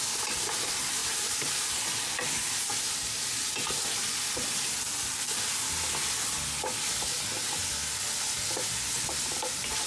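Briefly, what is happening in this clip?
Beef shanks with onions sizzling steadily as they brown in a metal stock pot, while a wooden spoon turns them with scattered knocks and scrapes against the meat, bones and pot.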